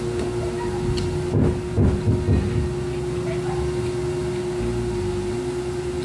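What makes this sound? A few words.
hum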